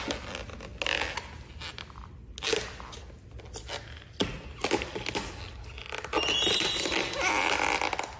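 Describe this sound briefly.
Thin, low-grade paint protection film being peeled by hand off a car's side-mirror cover.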